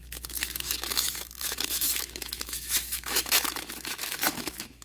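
Foil wrapper of a Panini Prizm football trading-card pack torn open by hand and crinkled, a dense irregular crackle that stops shortly before the end.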